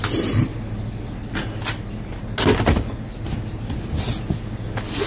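Rustling of packaging and goods being handled and pulled out of a box, with a few sharp clicks and knocks; the loudest knock comes a little before halfway through.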